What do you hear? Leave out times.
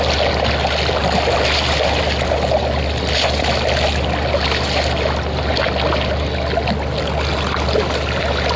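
Seawater lapping and sloshing close by at the water's edge.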